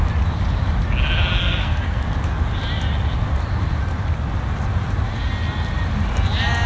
Riehl, Köln, Deutschland - in the Rhein meadows: sheep, geese, a shot
Cologne, sheep in the meadows at river Rhein near Muelheim, a couple of geese flying around, a sudden shot. traffic hum from then nearby bridges.
(LS5, Primo EM172 binaural)
10 September 2012, 19:20